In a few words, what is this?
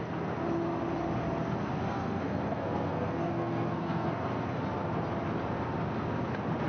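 excavator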